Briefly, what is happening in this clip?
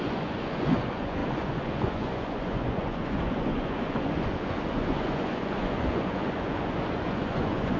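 Rushing river water and paddle splashes around a whitewater kayak, with some wind on the microphone.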